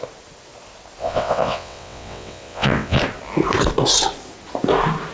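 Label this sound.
joint crack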